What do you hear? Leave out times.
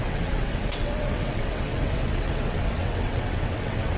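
Cabin noise of a Scania N320 city bus on the move: a steady low engine drone with road noise.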